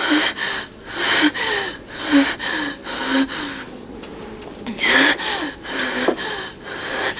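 A woman sobbing: gasping, shaky breaths about once a second, each with a short whimper, and a louder sob about five seconds in.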